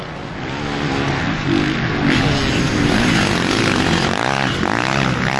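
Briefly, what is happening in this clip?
Motocross motorcycle engines racing, revving up and down over and over as the bikes ride the track and pass by.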